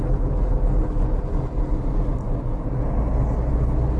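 Car cabin noise while driving: a steady low rumble of engine and tyres on the road.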